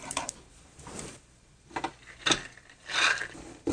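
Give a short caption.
Soft, irregular rubbing and light clicks from a small pipe-cleaner and pom-pom toy being handled.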